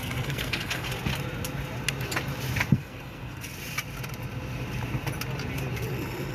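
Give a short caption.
Steady low hum of an Airbus A320 airliner cabin.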